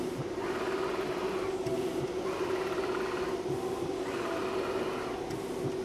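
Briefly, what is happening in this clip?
Vertical inkjet cutter plotter printing.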